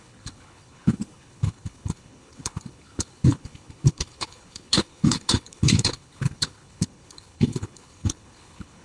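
Soft, faint hoofbeats of a bay roan Quarter Horse mare loping on deep dirt arena footing: an uneven run of dull thuds that is loudest about five to six seconds in, as she passes close by.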